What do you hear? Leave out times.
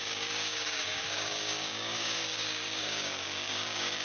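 Four-stroke backpack brush cutter (a Chinese Honda-copy engine) running at high speed while cutting tall grass. Its engine pitch keeps dipping and recovering as the cutting head bites into the grass, over a steady hiss of grass being slashed.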